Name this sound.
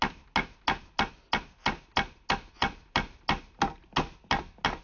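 hammer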